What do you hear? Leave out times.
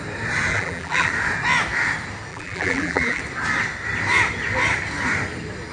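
Crows cawing, many calls one after another.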